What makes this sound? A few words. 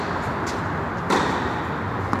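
tennis ball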